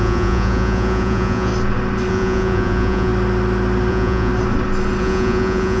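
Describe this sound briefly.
John Deere 310SG backhoe's diesel engine running steadily, heard from inside the cab, its pitch dipping slightly a few times.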